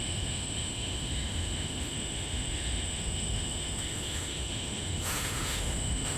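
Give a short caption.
Night insects keep up a steady, high-pitched chorus at two pitches.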